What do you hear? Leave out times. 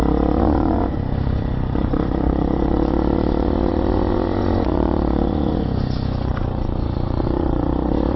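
RPS Hawk DLX 250's fuel-injected, air-cooled four-stroke 230cc engine running as the dirt bike is ridden along a rough trail, with the throttle opening and closing several times. Clatter from the bike over the bumps.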